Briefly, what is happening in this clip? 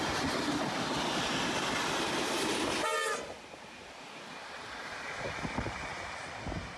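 Steam-hauled heritage passenger train running through the platform at speed: a loud rush of locomotive and carriages with a regular clickety-clack of wheels over rail joints.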